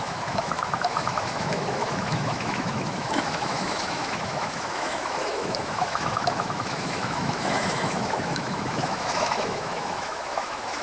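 Raven giving its odd call in a few short bursts of quick clicking, rattling notes, over a steady rushing background noise.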